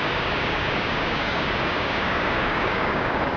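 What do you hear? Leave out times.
Steady wind rush of airflow over the onboard camera's microphone on a fast electric RC plane, the Multiplex FunJet Ultra 2, in flight.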